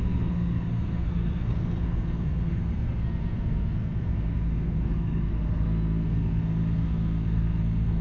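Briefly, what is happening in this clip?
Cummins ISX diesel engine of a 2008 Kenworth W900L semi truck running steadily while driving, heard from inside the cab as an even low drone with no change in pitch.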